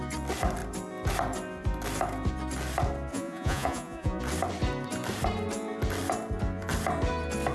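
Knife chopping food on a cutting board in a steady rhythm of sharp strokes, about one or two a second.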